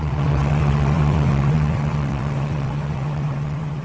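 Floodwater rushing down a wadi channel: a steady rushing noise, with a steady low hum underneath that begins to fade near the end.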